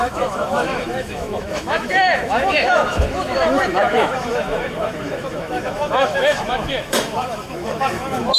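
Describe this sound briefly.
Players and spectators shouting and calling out across a football pitch, with a few sharp knocks of the ball being kicked.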